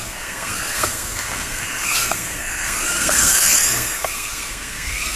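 Kyosho Mini-Z RWD's small electric motor and gears whining as the 1/27-scale car laps a track. The pitch rises and falls over and over as it speeds up and slows through the corners, with occasional light clicks.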